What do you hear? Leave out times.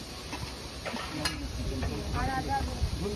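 A steel ladle clinks a few times against steel pots and a plate as food is dished out, over a steady hiss of background noise.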